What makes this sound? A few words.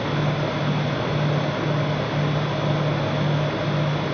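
machine hum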